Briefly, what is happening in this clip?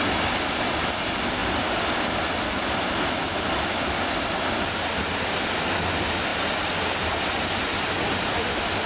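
The Krimml Waterfalls, a high alpine waterfall, give off a loud, steady rush of falling water and spray.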